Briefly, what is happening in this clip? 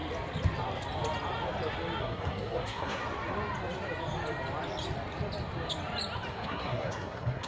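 Indoor volleyball game in a large, echoing hall: indistinct voices of players and spectators, with short sneaker squeaks on the court and occasional sharp smacks of the ball being hit.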